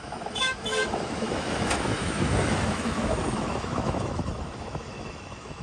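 Two short horn toots from a hi-rail truck on the rails, followed by the noise of the truck passing close over the level crossing, which builds and then fades as it moves away.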